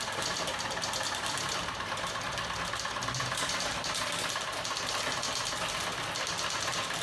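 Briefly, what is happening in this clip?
Electric-motor-driven crank-and-wheel mechanism with an aluminium frame running at speed, giving a steady fast mechanical clatter of rattling metal parts.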